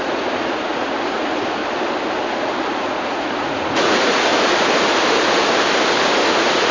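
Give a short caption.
Steady rushing of a waterfall pouring over rock ledges.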